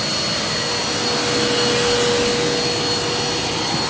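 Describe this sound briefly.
Small canister vacuum cleaner running steadily with a constant motor hum and a thin high whine, sucking up bugs through its hose nozzle.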